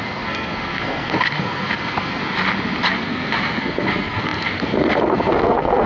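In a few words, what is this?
wind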